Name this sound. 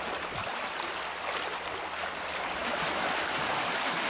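waves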